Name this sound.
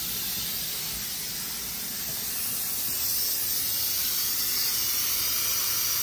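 air tool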